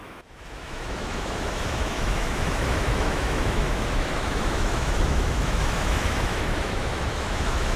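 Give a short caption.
Lake Baikal's waves washing on the shore in a strong wind, with wind buffeting the microphone.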